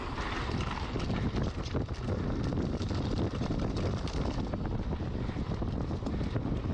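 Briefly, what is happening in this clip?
Wind rushing over the camera microphone, with the Marin Alpine Trail XR full-suspension mountain bike's tyres rolling fast over a dirt trail and many small rattles and clatters from the bike over bumps.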